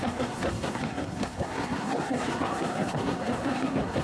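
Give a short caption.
Two-foot narrow-gauge train passing at close range.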